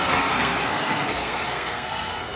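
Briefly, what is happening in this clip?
Steady hiss of factory background noise, without any distinct machine rhythm or impacts.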